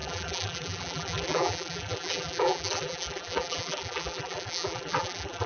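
A handful of light, irregular clicks and taps from tiny screws, a precision screwdriver and the Galaxy S3 i9300's plastic cover being handled and pressed. The two loudest come about one and two seconds in.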